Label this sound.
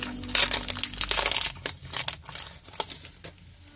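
booster pack wrapper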